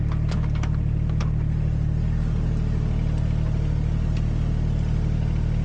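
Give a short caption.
Mini excavator's engine running steadily under load while the bucket digs a trench, with a few short knocks and clicks as the bucket works the soil.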